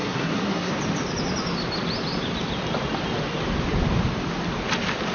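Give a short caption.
Steady rush of a flowing stream.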